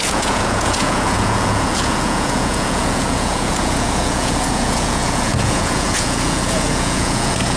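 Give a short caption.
Steady outdoor background noise, likely distant traffic, with a few short knocks and clicks scattered through it.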